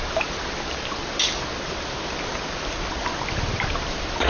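Gentle stream ambience: a soft, steady trickle of water with a few faint ticks. Near the end, loud splashing of water suddenly begins.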